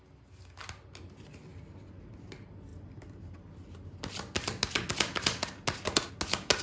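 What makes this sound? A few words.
playing cards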